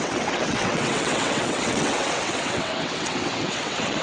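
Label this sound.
waves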